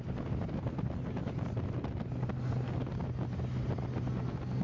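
Wind buffeting the microphone over the steady drone of a moving truck and its road noise.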